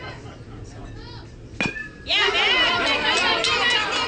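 A metal baseball bat hits the ball with a single sharp, ringing ping a little under two seconds in. Spectators immediately break into loud cheering and shouting.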